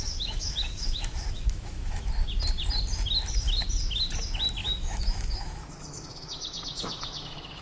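Songbirds calling in a quick series of short, repeated chirps over a low rumble. About five and a half seconds in, the chirps give way to a faster, buzzier trill.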